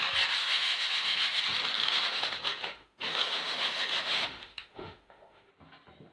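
Loud rubbing and scraping right against the recording phone's microphone, in two stretches broken by a short gap about two and a half seconds in, then a few softer scuffs.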